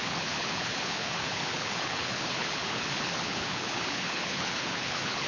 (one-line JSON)
{"title": "茅埔坑溪, 埔里鎮桃米里 - The sound of water streams", "date": "2015-08-10 20:28:00", "description": "The sound of water streams, Insects sounds, Small village night\nZoom H2n MS+ XY", "latitude": "23.94", "longitude": "120.94", "altitude": "491", "timezone": "Asia/Taipei"}